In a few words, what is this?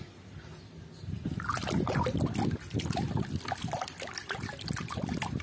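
water splashing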